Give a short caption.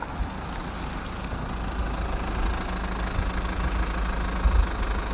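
Engine idling sound, steady with a heavy low rumble, for a toy backhoe loader.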